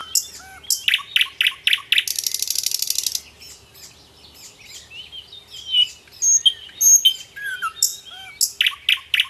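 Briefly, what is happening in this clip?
A songbird singing in repeated phrases. Each phrase is a run of short chirps that ends in a fast trill and a buzzy rattle. It sings four phrases.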